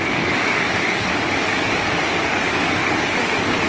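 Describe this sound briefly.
Fast, shallow mountain river rushing and splashing over rocks and boulders: a steady, unbroken rush of white water.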